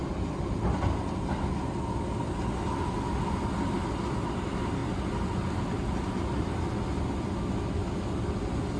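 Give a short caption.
Electric train running along the line, heard from inside the passenger car.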